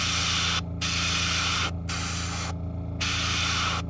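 Airbrush spraying dark black-brown paint in four short hisses, each under a second, with brief gaps between them, over a steady low hum.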